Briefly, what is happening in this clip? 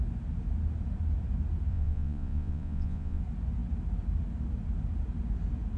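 Steady low rumble of room tone with no speech.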